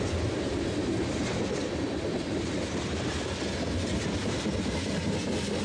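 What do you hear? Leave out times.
Freight cars of a Canadian National freight train rolling past at speed: a steady rumble and rattle, with the wheels clacking over the rail joints.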